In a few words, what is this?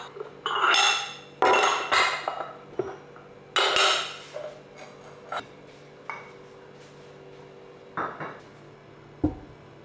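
dishes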